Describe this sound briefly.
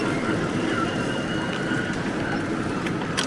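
Street traffic at a city intersection: a steady rumble of passing vehicles and motor scooters.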